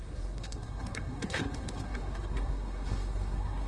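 A few light clicks from the climate control panel of a 2008 Cadillac DTS as the system is switched on, the sharpest about one and a half seconds in, over a steady low cabin hum that slowly grows louder.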